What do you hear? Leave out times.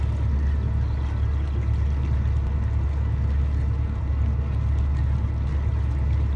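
Boat engine running steadily at low cruising speed, a deep even hum, with water washing past the hull.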